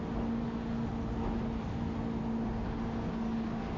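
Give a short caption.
Motorboat underway at speed: the engine's steady, unchanging drone, with wind and water rushing over it.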